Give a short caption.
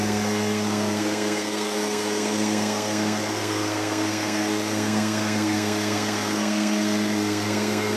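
Backpack motorized mist blower running steadily while spraying disinfectant mist: a constant engine drone with air rushing out of the spray tube.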